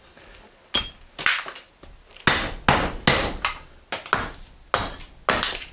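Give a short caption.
Julia Kalthoff carving axe chopping a green maple spoon blank against a wooden chopping block.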